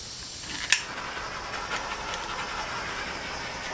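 Handheld heat tool switched on with a click about a second in, then running with a steady hiss as it heats wet acrylic paint to bring up cells.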